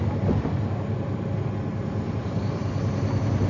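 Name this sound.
bus engine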